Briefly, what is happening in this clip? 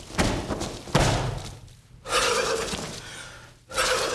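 Several dull thumps.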